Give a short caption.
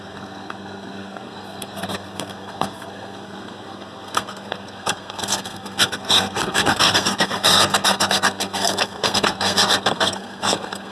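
Scratching, rubbing and scattered irregular clicks from a handheld phone camera being handled and moved close to foam insulation.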